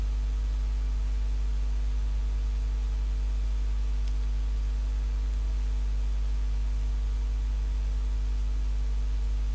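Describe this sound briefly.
Steady electrical mains hum: a low, unchanging hum with faint hiss and nothing else.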